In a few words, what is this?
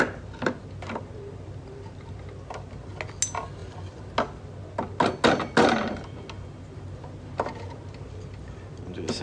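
hammer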